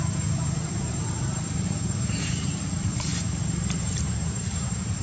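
Outdoor ambience: a steady low rumble with a thin, steady high-pitched whine above it, and a few brief rustles and ticks.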